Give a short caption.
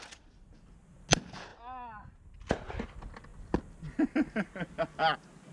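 Shotgun shots on a clay-shooting ground: short sharp cracks.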